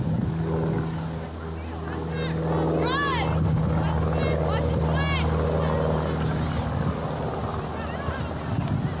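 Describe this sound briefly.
A steady engine drone with several held low tones that swells and fades slightly, over the open-air noise of a soccer field.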